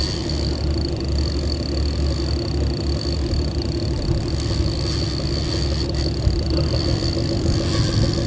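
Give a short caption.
An engine running steadily.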